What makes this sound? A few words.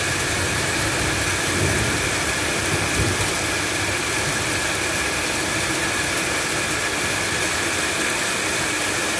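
thunder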